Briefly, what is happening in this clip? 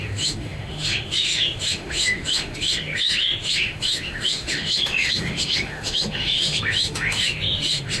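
Red-whiskered bulbul nestlings begging to be fed by a parent at the nest.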